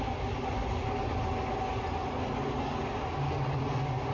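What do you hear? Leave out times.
Toei Oedo Line 12-600 series linear-motor subway car with Hitachi SiC inverter drive, heard from inside the car while running: a steady rumble of the wheels and running gear with a constant motor hum.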